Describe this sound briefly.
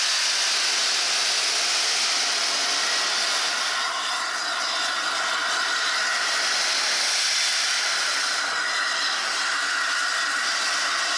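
Steam locomotive blowing off steam.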